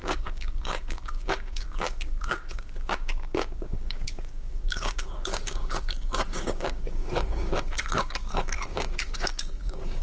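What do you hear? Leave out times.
Close-miked eating of raw shrimp and crunchy sides: continuous crunching, biting and chewing, full of small crackling clicks.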